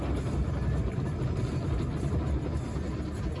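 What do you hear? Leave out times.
Automatic car wash's rotating brushes scrubbing and slapping against the car's body and windows, a loud steady rumble heard from inside the car.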